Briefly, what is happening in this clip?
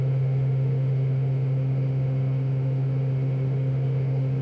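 Steady drone of a turboprop airliner's engines and propellers heard inside the cabin during the climb, a low even hum with higher overtones.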